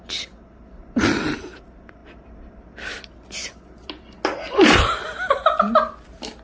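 A Pomeranian sneezing and snorting several times in short noisy bursts, loudest about four and a half seconds in, instead of barking on command.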